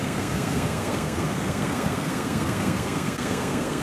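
The Beas river in flash flood: a steady, loud rush of fast, muddy floodwater.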